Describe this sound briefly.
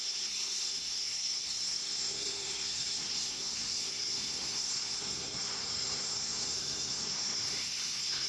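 Freight train rolling past at a steady pace, its wagons' wheels on the rails making a continuous hiss.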